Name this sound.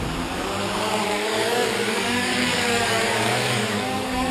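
quadcopter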